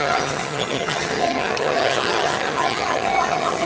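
Children's voices chattering, echoing in a large sports hall, with a few short sharp knocks from a ball or shoes on the wooden floor.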